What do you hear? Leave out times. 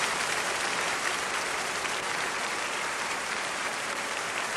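Large concert-hall audience applauding. The orchestra's final chord dies away in the first moment.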